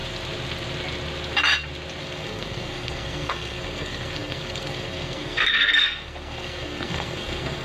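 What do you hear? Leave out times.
Chicken liver, onion and garlic sizzling steadily in butter and oil in a nonstick frying pan, stirred with a spatula. The spatula scrapes the pan a few times.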